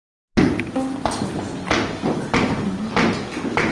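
Sharp knocks in a steady even beat, about three every two seconds, beginning abruptly half a second in, as a tempo is kept by stomping or clapping.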